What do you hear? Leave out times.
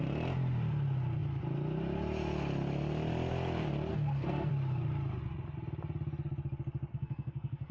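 Motorcycle engine running loudly up close.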